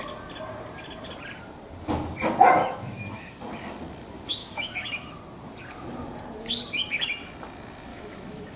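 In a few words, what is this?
bulbul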